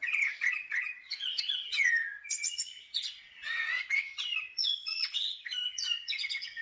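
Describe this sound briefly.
Chestnut-capped thrush (anis kembang) singing nonstop: a fast, varied stream of chirps, trills and whistled glides with hardly a pause.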